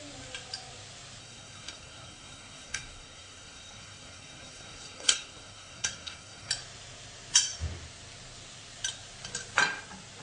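A metal spatula knocks and scrapes against an iron kadhai at irregular intervals as chopped raw vegetables are tipped in and stirred, over a faint sizzle.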